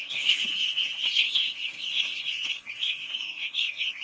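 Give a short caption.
A flock of Easter Egger chicks peeping continuously, many high chirps overlapping at once.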